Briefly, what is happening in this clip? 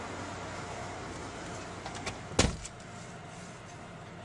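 Steady mechanical hum of a conveyor car wash heard from inside the car.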